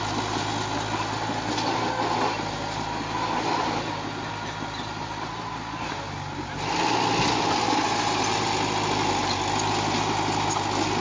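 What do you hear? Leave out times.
Komatsu D31 crawler dozer's diesel engine running steadily under work.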